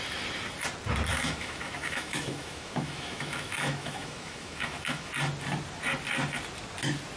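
Bench chisel paring waste from a hinge recess in wood by hand: a series of short, faint scraping strokes of steel across the grain, the longest and loudest about a second in.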